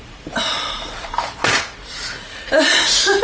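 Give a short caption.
Loose jigsaw pieces rustling and clattering in a cardboard box lid as it is moved.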